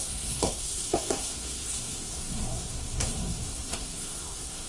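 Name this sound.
frying pan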